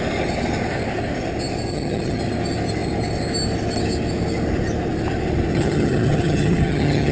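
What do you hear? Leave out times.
Corratec mountain bike rolling over a rough gravel and dirt track: a steady rumble and rattle from the tyres and bike.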